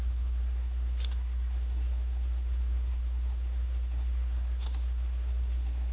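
Smartphone camera shutter sound, twice: about a second in and again about four and a half seconds in, each a short double click. Under it runs a steady low electrical hum.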